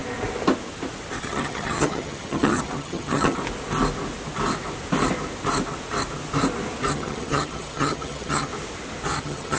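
Dressmaker's shears cutting through polar fleece, a steady run of snips about two or three a second.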